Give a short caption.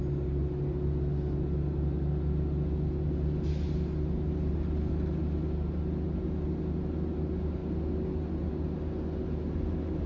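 Wright Cadet single-deck bus heard from inside the saloon, its diesel engine pulling under load up a hill.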